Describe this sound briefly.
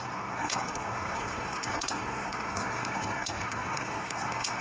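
A canvas painting on its wooden stretcher frame burning: fire crackling, with sharp, irregular pops over a steady hiss.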